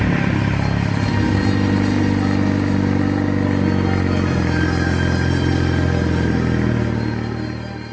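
Mazda RX-7 FD3S's street-ported 13B twin-rotor engine running at a steady pitch that steps slightly a couple of times, then fading out near the end.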